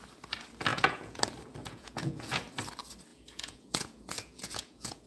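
Tarot cards being shuffled by hand: a run of quick, irregular snaps and clicks as the cards slide and strike each other.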